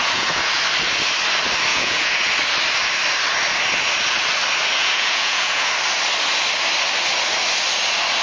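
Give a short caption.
Boeing 737 jet airliner's turbofan engines at taxi power: a steady jet engine noise.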